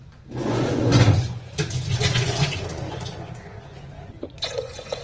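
Water running, as from a tap, then poured into an aluminium pressure cooker over dry roasted wheat daliya and spices near the end.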